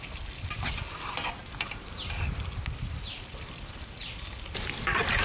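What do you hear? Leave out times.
Coated chicken pakoda pieces deep-frying in hot oil.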